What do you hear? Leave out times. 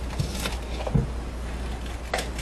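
Kitchen clatter.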